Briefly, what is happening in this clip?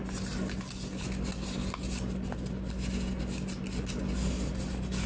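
A sheet of origami paper being handled, folded and creased by hand: soft rustling and crinkling, over a steady low hum.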